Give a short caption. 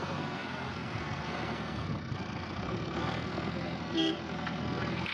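JCB 3DX backhoe loader's diesel engine running steadily as the machine drives over the dirt.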